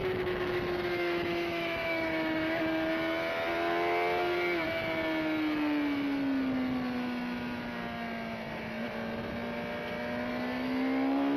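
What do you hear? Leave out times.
Motorcycle engine running hard at high revs, heard from the bike itself at speed.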